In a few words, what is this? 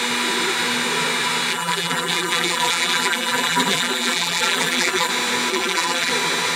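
CNC router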